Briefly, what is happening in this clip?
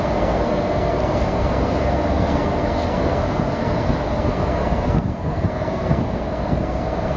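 Four GEnx-2B jet engines of a Boeing 747-8 at takeoff thrust during the takeoff roll: a steady rumble with a steady hum.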